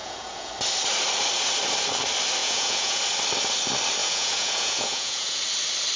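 Handheld plasma cutter cutting through a steel lower differential mount: a steady hiss that jumps sharply louder about half a second in and then holds.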